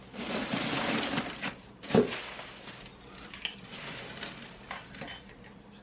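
Rustling and scraping of flocked artificial Christmas tree branches being pulled from a cardboard box, with one loud thump a little over one and a half seconds in, then lighter rustling and small clicks.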